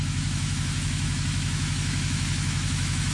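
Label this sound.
airplane engine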